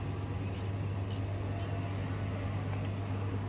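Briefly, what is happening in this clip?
Electric hair clipper buzzing steadily, a low even hum, as it is run over the hair, with a few light clicks from handling.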